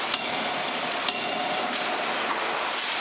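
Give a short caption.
CNC hydraulic die-forging hammer (16 kJ) striking hot steel pliers blanks in closed dies.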